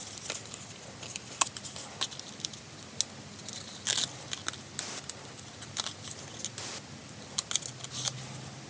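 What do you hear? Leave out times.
Mostly near silence, broken by faint, irregular small clicks and crinkles: Stampin' Dimensionals foam adhesive pieces being peeled from their backing sheet and pressed onto cardstock.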